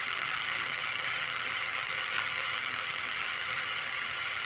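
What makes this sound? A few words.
cat toy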